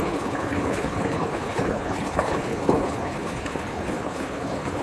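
Fish curry gravy bubbling and sizzling in a frying pan while a wooden spatula stirs it through, with one light knock about three seconds in.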